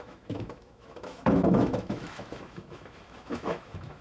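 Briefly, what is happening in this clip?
Styrofoam packing being pulled away and a plastic bag crinkling as it is worked off a portable generator.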